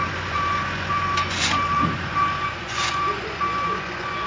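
Backhoe loader's reversing alarm beeping steadily, about two and a half beeps a second, over its diesel engine running, with three short bursts of hiss in between.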